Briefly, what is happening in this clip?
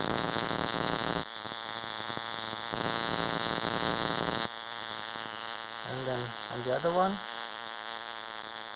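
Spark plugs firing continuously from a bench igniter fitted with a capacitor ignition booster.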